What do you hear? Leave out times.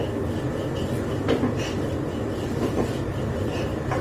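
Light clinks and knocks of metal hand tools being handled and set against wooden beams.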